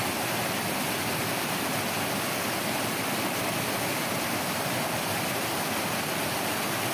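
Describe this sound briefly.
Water pouring over the steps of a low concrete weir in a stream: a steady, even rush of falling water.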